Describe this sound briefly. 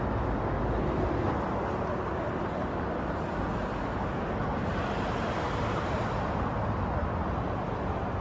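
Road traffic: a steady rumble of vehicles.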